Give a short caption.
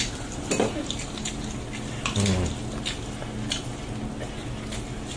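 Scattered light clicks and clinks of food being picked by hand from a metal serving platter, with eating noises.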